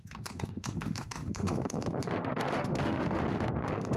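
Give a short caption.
A ridden horse's hooves clip-clopping on a paved street in a quick, even run of hoofbeats.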